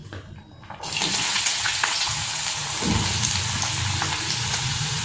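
Chopped red onion hitting hot oil in a kadai and sizzling, starting suddenly about a second in and then frying steadily.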